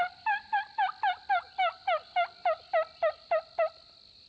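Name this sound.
turkey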